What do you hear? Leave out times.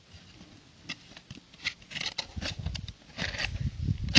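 A small cardboard toy box being opened and handled, with its sealed plastic bags of bricks crinkling.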